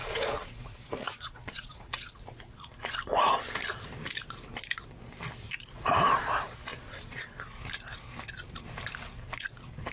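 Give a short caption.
Gum being chewed close to a microphone: a run of wet smacking and clicking mouth sounds, with a few louder smacks spread through.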